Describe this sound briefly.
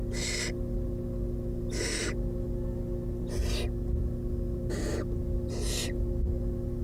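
Barn owl nestling's begging calls.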